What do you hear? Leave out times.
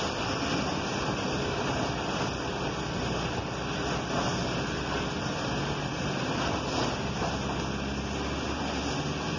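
City bus driving, heard from inside near the driver: its engine running with a low note that rises and falls a few times, over a steady rush of road and cabin noise.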